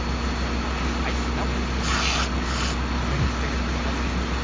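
Steady low drone of a running engine, with a short hiss about two seconds in.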